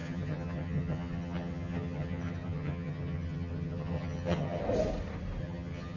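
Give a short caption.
Forklift engine running steadily with a low drone as the forklift drives on rough ground.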